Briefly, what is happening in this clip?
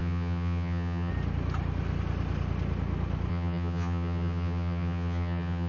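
John Deere 755 compact tractor's three-cylinder diesel engine running steadily.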